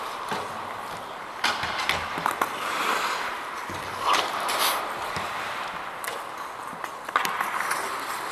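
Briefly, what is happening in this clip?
Ice skates gliding and scraping on the rink's ice, with air rushing over the helmet-mounted microphone as the referee skates.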